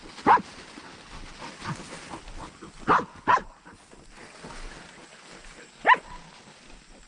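Hunting dog barking on the chase of a quail: about five short, sharp barks, spread out, with two close together a little past two and a half seconds in.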